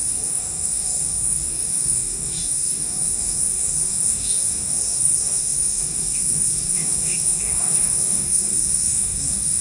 Xizhi, New Taipei City - Nature sounds
Xizhi District, New Taipei City, Taiwan